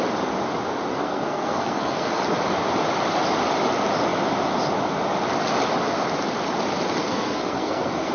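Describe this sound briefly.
Seawater washing against a breakwater in a steady wash.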